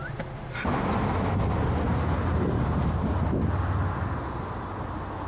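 Road traffic noise: a vehicle's tyres and engine rumbling past, loudest for a few seconds and fading near the end.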